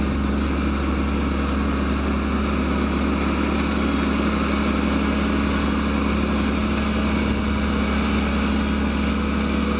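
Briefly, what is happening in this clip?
Fendt 936 Vario tractor's six-cylinder diesel engine running steadily under load as it pulls a seven-furrow Kverneland plough through the soil, with an even, constant drone.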